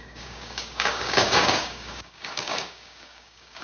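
Plastic bubble wrap crinkling and crackling as it is cut with scissors and pulled apart from a box. The loudest stretch, about a second long, comes about a second in, with shorter crinkles near three seconds and again near the end.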